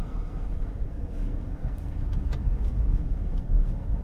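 Steady low rumble of road and engine noise heard inside a moving car's cabin, with a couple of faint clicks.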